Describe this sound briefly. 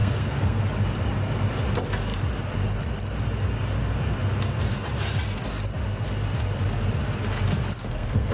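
Plastic housing of an electric storage water heater creaking, scraping and cracking as it is worked loose by hand, with scattered sharp clicks over a steady low hum.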